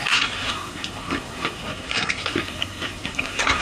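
Rustle of a Hide & Seek chocolate-chip biscuit packet as a biscuit is pulled out, with one sharp crackle just after the start. Then a few small crunches of the biscuit being bitten and chewed, with a short cluster near the end.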